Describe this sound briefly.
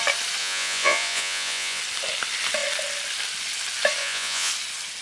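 Food sizzling in a cast iron pan over a fire, the hiss building steadily.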